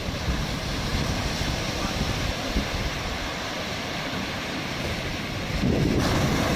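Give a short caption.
Ocean surf washing onto the beach, with wind rumbling on the microphone.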